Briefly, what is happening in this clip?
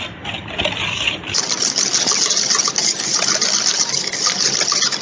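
Cake batter being whisked by hand in a stainless steel bowl. A few light clinks come first.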